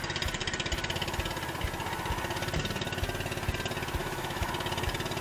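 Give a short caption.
A motorised outrigger boat's engine running steadily under way, with a rapid, even beat.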